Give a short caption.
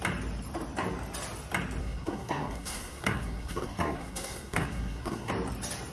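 All-servo wire forming machine running at high speed making wire packing buckles.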